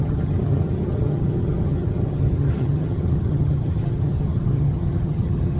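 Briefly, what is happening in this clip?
2016 Subaru Legacy's engine idling while the car stands still, heard from inside the cabin as a steady low rumble.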